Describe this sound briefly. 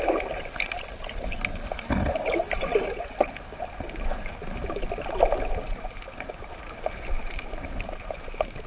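Muffled underwater sound of water moving around the camera.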